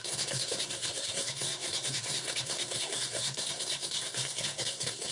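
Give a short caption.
Wire balloon whisk beating egg whites by hand in a copper bowl.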